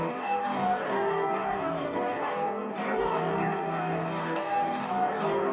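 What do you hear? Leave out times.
Church tower bells rung full circle in change ringing, the bells striking one after another in repeating rows that step down in pitch from the highest bell to the lowest.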